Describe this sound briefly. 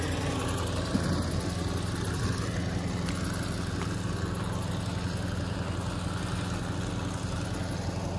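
An engine idling steadily: an even low hum.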